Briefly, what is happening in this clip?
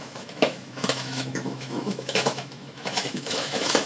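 French bulldog tearing and chewing a cardboard box: a run of ripping and crinkling cardboard.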